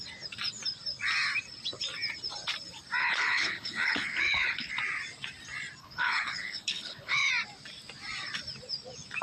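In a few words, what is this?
bird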